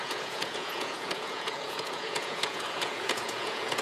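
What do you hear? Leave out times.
LGB G-scale model train running along its track, heard from a camera riding on the train: a steady rattle and hum of wheels and motor with fine clicking over the rail joints.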